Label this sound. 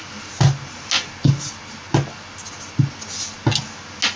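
rubber stamp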